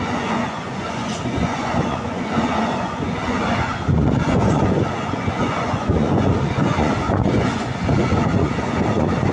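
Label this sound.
freight train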